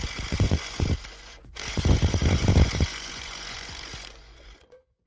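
Ryobi cordless impact wrench hammering on an extremely tight axle pivot bolt in two bursts, with a short break about one and a half seconds in, then running on more lightly before it stops.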